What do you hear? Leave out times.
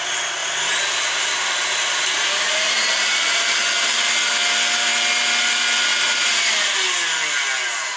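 KitchenAid Classic Plus stand mixer motor, running on freshly replaced brushes.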